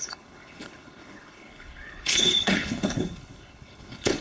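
A slingshot shot at a champagne bottle: one sharp crack near the end as the frozen super pykrete projectile (wet newspaper frozen solid) hits the bottle and breaks up, leaving the bottle whole. About two seconds in there is a brief clinking sound with a ringing tone.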